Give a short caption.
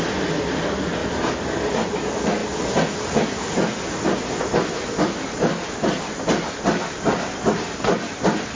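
LMS Black Five steam locomotive 45212 hauling its train away.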